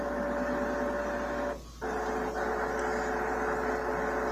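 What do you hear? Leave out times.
Steady drone with a few held tones over a low mains-like hum, played through a television speaker from a train-ride video.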